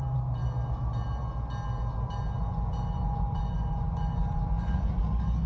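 Diesel locomotive's engine running with a heavy low rumble as it approaches, puffing exhaust. Over it, a regular high ring repeats a little under twice a second.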